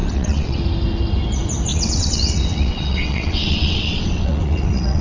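Small birds chirping faintly, with a quick run of descending notes about two seconds in and a short buzzy call near four seconds, over a low steady rumble.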